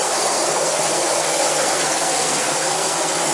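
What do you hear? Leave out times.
Enstrom 480 turbine helicopter running on the ground: a steady, loud noise of engine and rotor, with a thin high whine over it.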